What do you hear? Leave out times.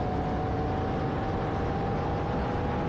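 A performance car's engine at full throttle on the highway, under heavy wind rush. It first holds a steady drone.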